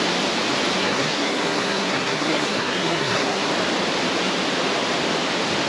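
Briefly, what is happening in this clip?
Ocean surf breaking on the beach, a steady rush of waves without let-up.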